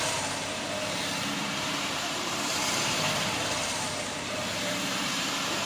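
Massey Ferguson tractor's diesel engine running hard as the tractor spins in tight circles on loose dirt. The sound swells and fades every couple of seconds as it comes round.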